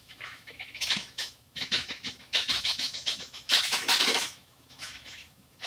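Kitchen handling noises at the counter: short hissy rustling bursts, about six of them, spaced roughly a second apart.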